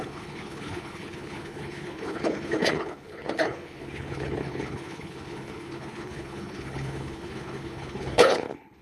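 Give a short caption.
Woodland Mills HM126 portable sawmill's gas engine running steadily, with scattered clanks and knocks.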